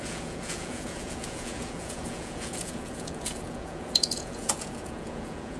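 Wire nuts being twisted off a refrigerator compressor's wiring by gloved hands: a few small clicks and a brief squeak about four to five seconds in, over a steady low background hum.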